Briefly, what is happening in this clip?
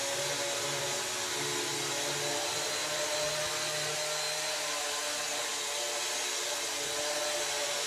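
Small quadcopter drone's electric motors and propellers whining steadily in flight.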